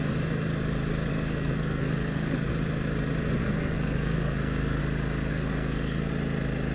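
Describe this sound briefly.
Toro GrandStand Multiforce's engine running steadily at a constant speed, heard close up while the machine plows snow with its front blade.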